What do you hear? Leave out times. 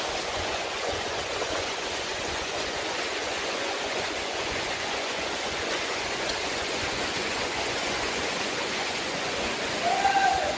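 Shallow mountain river flowing over rocks and stones: a steady rush of running water.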